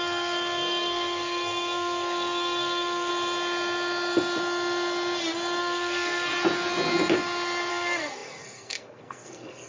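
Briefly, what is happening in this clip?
A handheld high-speed rotary tool with a small disc, running with a steady high whine as it grinds away the reflective backing at the centre of a glass mirror. The pitch wavers repeatedly as the disc is worked against the glass.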